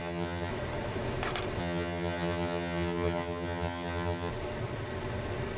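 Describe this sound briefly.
Fish broth bubbling at a rapid simmer in a pot, over a steady mechanical hum.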